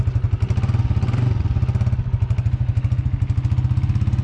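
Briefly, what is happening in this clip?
Honda CG125 Special Edition's single-cylinder four-stroke engine idling with an even, rapid pulse.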